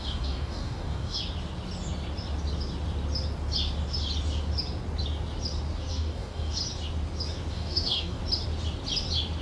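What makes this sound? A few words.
canary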